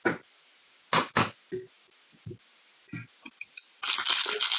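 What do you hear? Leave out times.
Foil wrapper of a Totally Certified hockey card pack crinkling and tearing as it is opened by hand. A few light crinkles come first.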